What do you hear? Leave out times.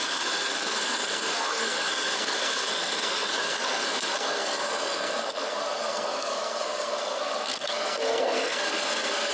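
Metal lathe running, its cutting tool turning a white plastic bushing: a steady machine hum with cutting noise.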